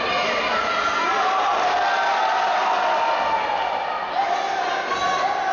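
Crowd of spectators shouting and calling out, many voices overlapping continuously throughout.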